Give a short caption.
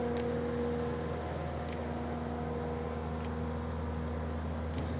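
Skid-steer loader's diesel engine running at a steady idle, an even hum that doesn't rise or fall.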